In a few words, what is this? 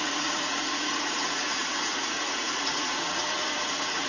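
blender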